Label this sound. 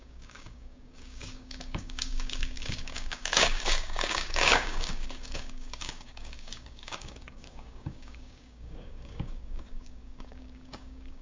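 card pack wrapper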